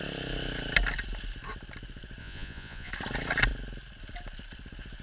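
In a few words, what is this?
motorcycle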